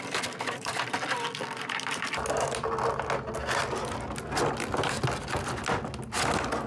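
Clear plastic blister tray of an action-figure package being handled and bent, crinkling and crackling in a dense, irregular run of sharp crackles.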